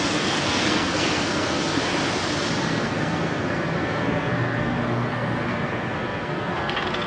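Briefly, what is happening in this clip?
Gottwald mobile harbour crane running while it works a clamshell grab: a steady mechanical drone from its drive and winches.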